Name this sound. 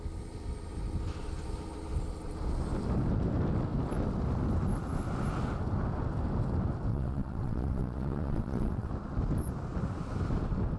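vehicle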